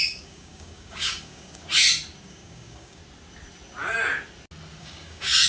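Sulphur-crested cockatoo giving five short, harsh squawks, spaced about a second or so apart.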